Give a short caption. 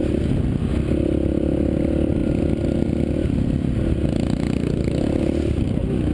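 Yamaha TTR-125 dirt bike's single-cylinder four-stroke engine running under the rider, its revs rising and falling again and again as the throttle is worked along a rough trail.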